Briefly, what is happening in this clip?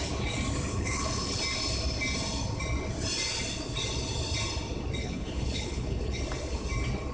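Kansas City Southern de México diesel locomotives running light, with no train behind them, moving away along the track: a steady low engine rumble and rail noise, gradually fading. A short high note repeats at regular intervals over the rumble.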